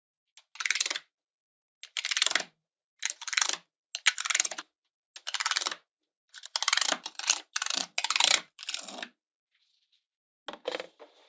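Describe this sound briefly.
Small magnetic balls clicking and rattling as they snap together and are pressed onto a magnet-ball structure, in a dozen or so short bursts separated by silence.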